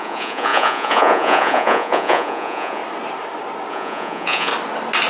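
Small metallic clicks and scrapes of a bolt being threaded by hand into a gaming chair's metal backrest bracket. There is a quick cluster in the first couple of seconds, the sharpest about a second in, and a few more near the end.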